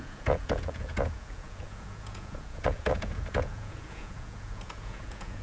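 Computer keyboard keystrokes in two quick runs of about four presses each, a couple of seconds apart, over a steady low hum.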